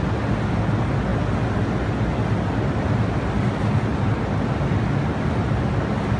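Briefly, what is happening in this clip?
Rooftop air-conditioning unit running steadily: a constant fan rush with a low hum underneath.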